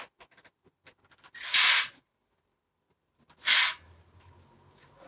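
Two loud, breathy exhales close to the microphone, about two seconds apart. Each lasts about half a second. Before them there is light rustling of the handheld phone.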